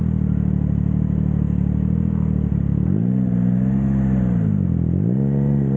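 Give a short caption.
Triumph Trident 660's inline three-cylinder engine through a Blackwidow 200mm aftermarket exhaust, cruising at a steady pitch.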